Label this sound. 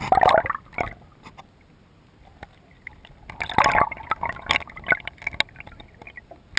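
water splash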